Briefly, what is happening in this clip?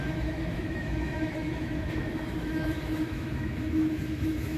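Cars of a freight train rolling past close by: a steady rumble of steel wheels on rail with a held ringing tone running through it, and an occasional faint click.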